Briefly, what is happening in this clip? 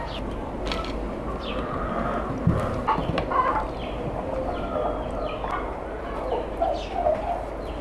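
Domestic chickens clucking with short, scattered calls.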